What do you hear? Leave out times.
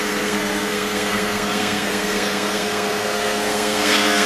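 Four-sided planer running loud and steady with a deep hum of stacked tones.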